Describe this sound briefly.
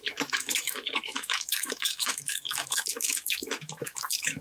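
Close-miked eating of a sauce-coated seafood boil: wet chewing, slurping and sucking on crab meat and shells, with crunches from crab shell. It comes in spells with short pauses in between.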